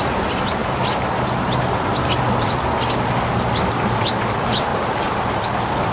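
Seabirds calling over and over, short high falling notes about two a second, over a steady hiss of rain on the water.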